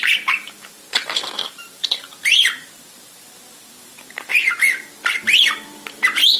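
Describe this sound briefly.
Budgerigar chattering.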